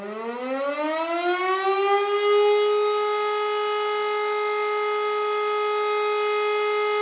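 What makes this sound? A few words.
siren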